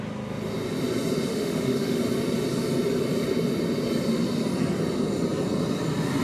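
Model jet turbine engine running: a steady rushing noise that grows louder about a second in and then holds.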